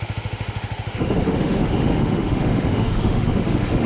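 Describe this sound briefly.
Motorcycle engine idling with an even pulse.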